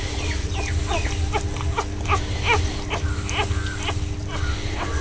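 Newborn puppies squeaking as they nurse at their mother: a string of short, high squeaks, each falling in pitch, several a second, over a low steady hum.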